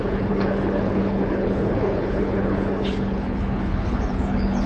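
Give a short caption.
Class 142 Pacer diesel railbus heard from on board, its engine running with a steady hum over a constant rumble.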